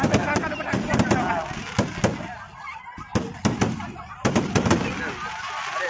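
Aerial fireworks bursting overhead: many sharp bangs in quick, irregular succession, thinning briefly around the middle before a fresh cluster.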